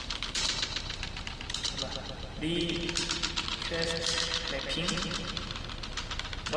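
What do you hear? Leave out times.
Computer keyboard being typed on: irregular key clicks, in short runs and single presses, while code is entered.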